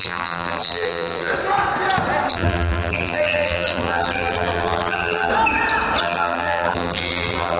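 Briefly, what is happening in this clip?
Basketball game play in a gym hall: the ball bouncing on the court and players' voices calling out, echoing in the large room.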